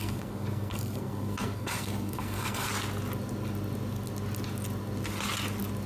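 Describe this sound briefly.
Hands folding and shaping a sticky 100%-hydration pizza dough ball on a steel tray for reinforcement folds: faint, scattered squishy handling noises with occasional sharper clicks and scrapes against the metal. A steady low hum runs underneath.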